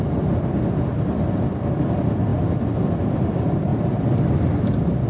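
2019 Ford Raptor pickup driving at road speed, heard from inside the cab as a steady low rumble of engine and tyre noise.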